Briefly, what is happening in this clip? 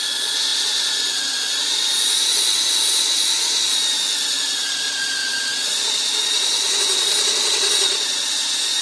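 VEVOR MD40 magnetic drill's 1100 W motor running with a steady high whine as a 27 mm annular cutter cuts through steel plate with little effort.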